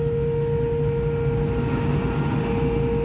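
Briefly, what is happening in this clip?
Blastrac 554 dust collector vacuum running on 460 volts, its small built-in air compressor running too: a steady high whine over a dense low rumble.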